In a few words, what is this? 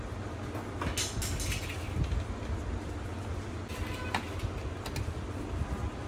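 gearbox parts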